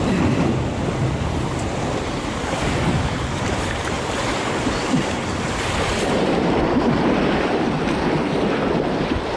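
Wind rushing over the microphone, with water sloshing and splashing around a kayak on the move.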